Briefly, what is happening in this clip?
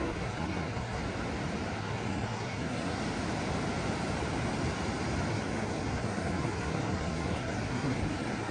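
Ocean surf breaking along a flat sandy beach: a steady, unbroken rush of waves.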